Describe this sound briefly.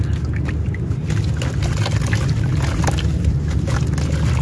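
Water trickling and splashing in a bucket as a soaked, crumbly stone block is broken apart by hand, with many small crackles as wet bits crumble off and drop into the water.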